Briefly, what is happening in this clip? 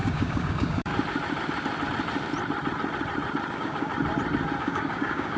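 Single-cylinder diesel engine of a two-wheel walking tractor running steadily with a fast, even beat as it pulls a loaded trailer, slowly fading as it moves off.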